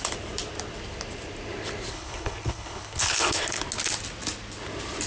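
Plastic trading-card pack wrapper crinkling as it is handled: a short crinkle at the start, then a brief flurry about three seconds in.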